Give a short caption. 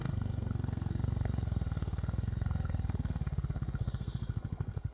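Royal Enfield Classic 350's single-cylinder engine running through its stock exhaust while riding, a steady low beat.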